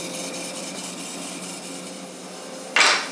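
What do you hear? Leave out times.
Axminster BS-11 bandsaw ripping a thin strip from a rebated board.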